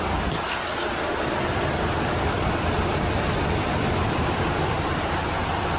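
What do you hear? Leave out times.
Steady rush of air with a low hum underneath inside a Toyota Hiace van's cabin, the sound of its air conditioning running.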